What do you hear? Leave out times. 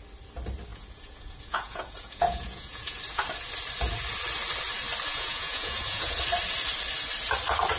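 Imitation crab sticks sizzling as they hit hot oil and browned garlic in a frying pan.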